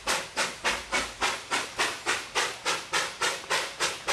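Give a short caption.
Narrow-gauge NA class 2-6-2T steam locomotive working hard up a grade with a loaded goods train.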